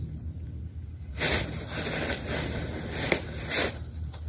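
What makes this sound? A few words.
rustling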